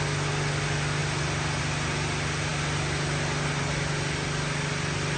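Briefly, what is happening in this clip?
Christ GENIUS C160 rollover car wash running.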